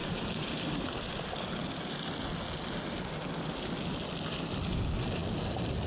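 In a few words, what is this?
frying pan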